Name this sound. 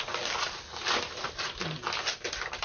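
canvas sheet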